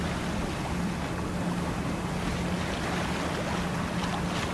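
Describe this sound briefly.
Steady low engine drone of a harbour tug under way, over a rush of wind on the microphone and water.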